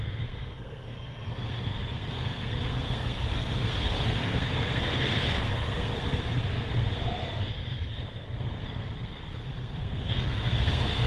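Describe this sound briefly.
Airflow buffeting the camera microphone of a paraglider in flight.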